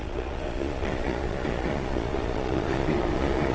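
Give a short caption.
Sotetsu New 7000 series electric train running, heard from inside a car above its VVVF inverter.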